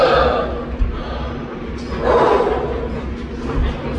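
A man's deep breaths, two long noisy breaths about two seconds apart, as he breathes in and out to empty his lungs before chugging a bottle of beer.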